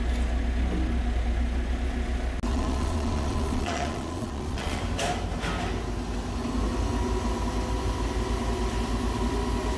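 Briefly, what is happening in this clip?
A mobile crane's heavy engine running steadily with a fast low throb while it hoists a load.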